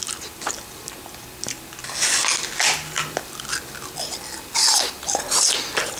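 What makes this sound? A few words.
apple eating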